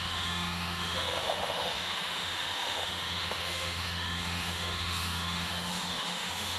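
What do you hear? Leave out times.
Kubota DC-70 Plus combine harvester's diesel engine running steadily while the machine cuts and threshes rice, a constant low drone with mechanical noise over it.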